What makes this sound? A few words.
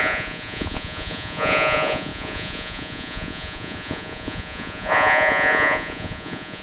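sheep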